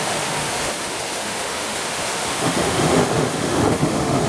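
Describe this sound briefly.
Steady rain falling during a thunderstorm.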